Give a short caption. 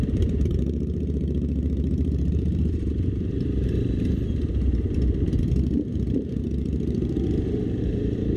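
KTM dirt bike engine running at low speed with small throttle changes, heard from on the bike as it filters through slow traffic.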